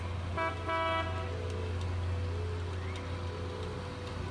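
A water-taxi boat sounds its horn twice about half a second in, a short toot and then a slightly longer one, over the steady low rumble of its engine.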